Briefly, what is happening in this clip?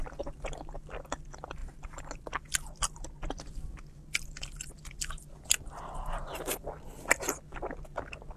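A person biting and chewing braised pork belly, with many small mouth clicks throughout.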